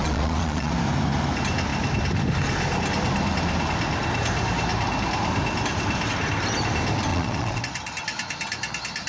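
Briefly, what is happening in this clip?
Cars passing through a street intersection.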